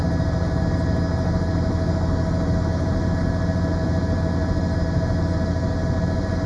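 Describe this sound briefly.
Steady drone of a news helicopter heard from inside its cabin on an open microphone: a low rumble with a steady hum over it.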